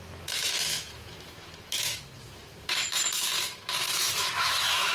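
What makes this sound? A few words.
screws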